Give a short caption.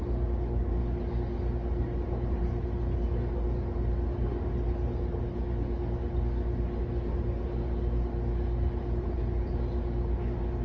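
Aquarium filter motor humming steadily, with a constant low tone over a low rumble.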